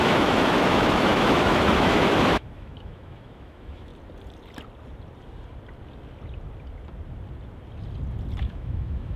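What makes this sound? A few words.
river rapids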